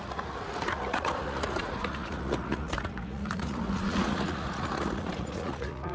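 Skateboard wheels rolling on concrete, with several sharp clacks of the board. Near the middle a truck grinds along a ledge's edge for about a second.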